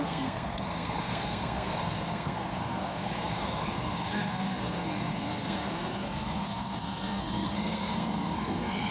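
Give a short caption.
Propeller motors of two RC paramotor paragliders running in flight.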